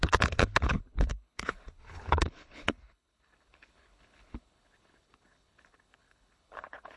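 Close knocks and rustling on the camera's microphone over a low wind-like rumble for about three seconds, then mostly quiet with faint scattered ticks and a short rustle near the end.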